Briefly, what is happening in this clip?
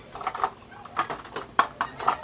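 Knives, plates and bowls clinking and knocking against a tiled kitchen counter and cutting board.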